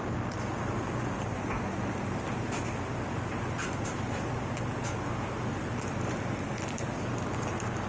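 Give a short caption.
Steady low hum with a few faint, scattered clicks and taps.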